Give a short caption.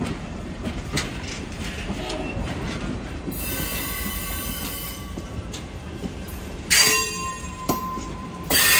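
Passenger cars of a slow-moving train rolling past close by, steel wheels clicking over the rail joints.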